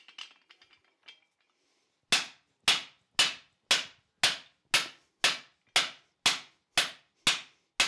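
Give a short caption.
Blacksmith's hand hammer striking hot steel flat bar on an anvil, partly through a Smithing Magician fullering tool sitting on the anvil, to set in shoulders.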